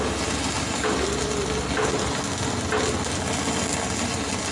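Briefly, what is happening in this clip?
Green-marinated chicken tikka pieces on a skewer sizzling in an open gas-burner flame over a wire grill, over the steady hiss of the burner.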